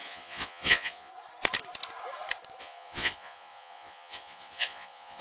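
Tools and an electrical cord being handled on a wooden workbench: several sharp clicks and knocks, roughly a second apart.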